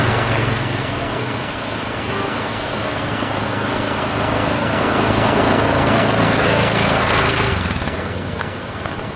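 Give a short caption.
Motor vehicles driving past on a dirt road.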